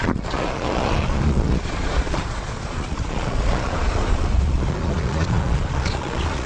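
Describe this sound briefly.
Skis sliding and scraping over packed snow at speed, with wind rushing over the microphone.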